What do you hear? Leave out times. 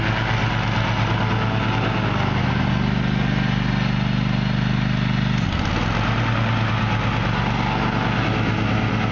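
Cub Cadet i1050 Time Saver zero-turn rider's 25 HP engine running steadily as the mower drives and turns on the lawn.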